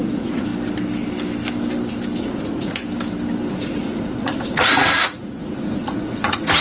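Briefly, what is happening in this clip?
Cordless drill-driver backing out the small screws of a vehicle engine computer's circuit board: four short runs of its whining motor.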